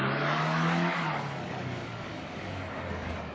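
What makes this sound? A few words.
pickup truck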